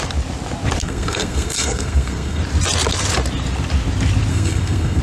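Cleaned wet fish being handled and laid onto banana leaves in a basket. A few sharp slaps and leaf crackles, the loudest in the first two seconds, sound over a steady low rumble.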